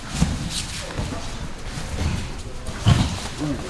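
Two grapplers rolling on foam training mats: bodies scuffling and thudding irregularly, with a louder thump about three seconds in, over voices in the room.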